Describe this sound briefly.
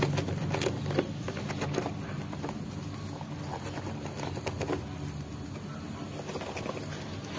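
Squirrel digging and rummaging in a potted plant: irregular scratching, rustling and snapping of dry stalks, with crinkling of the thin plastic pot.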